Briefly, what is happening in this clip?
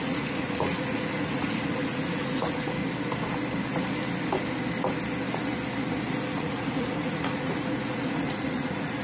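Fried fish pieces and sliced onion sizzling in sambal sauce in a wok: a steady hiss that eases off slowly.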